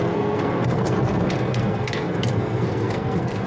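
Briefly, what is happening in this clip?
Vehicle engine running on the move, its pitch rising and falling as it accelerates and shifts, with road noise and many light rattling clicks throughout.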